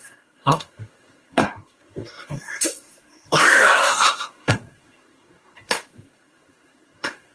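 A man's excited, breathy gasps without words. The loudest is a sharp gasp about halfway through, and several short sharp clicks fall between them.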